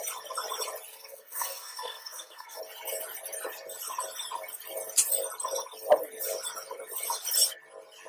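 High-pressure water jet from a pressure-washer gun spraying onto a plastic air-conditioner blower wheel: a steady hiss with a couple of sharp ticks as the water strikes the blades, cutting off near the end.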